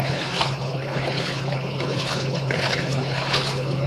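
Hands squeezing and kneading raw spiced beef mince in a plastic bowl: soft, wet squishes about once a second, over a steady low hum.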